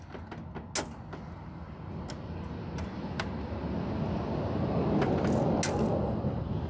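A handful of sharp clicks and taps from a steel tape measure being handled against the grille, the loudest about five and a half seconds in. Under them a rushing noise swells over several seconds and fades near the end.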